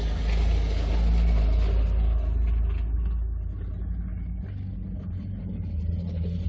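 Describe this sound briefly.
Off-road vehicle engine idling with a steady low rumble.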